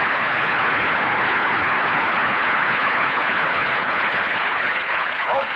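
Audience applauding steadily after an introduction, dying away near the end.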